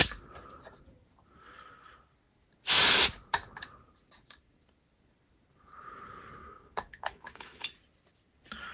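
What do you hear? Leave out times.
Three short blasts from a can of compressed air, used to blow out a folding knife's parts.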